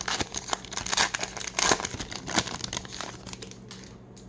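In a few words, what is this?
card pack wrapper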